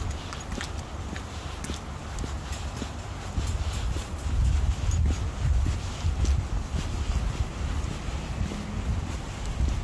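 Footsteps on a concrete sidewalk during a dog walk, in an uneven rhythm, over a low rumble, with scattered light clicks.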